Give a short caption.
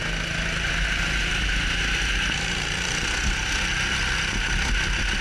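Onboard sound of a CRG Centurion rental kart's 270 cc engine at racing speed, its pitch rising and falling with the throttle through the corners.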